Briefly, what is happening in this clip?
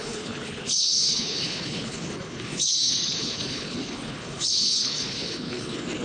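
Chalk strokes on a chalkboard.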